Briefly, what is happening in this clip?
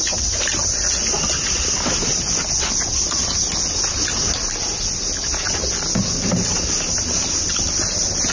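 Steady high-pitched chorus of insects, with scattered short clicks and smacks of people eating by hand from steel plates and a spoon in a glass bowl.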